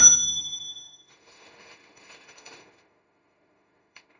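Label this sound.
metal clink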